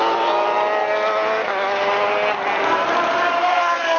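Several motorcycle engines running at high revs, sustained and steady, their pitch drifting slowly and falling near the end.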